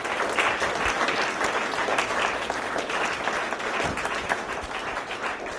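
Audience applauding, a steady patter of many hands clapping that begins just before and tapers slightly near the end.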